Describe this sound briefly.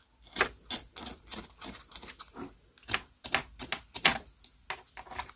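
Masking tape being pressed onto a hole punch's cast-metal base and trimmed with a small knife: irregular crackles and clicks.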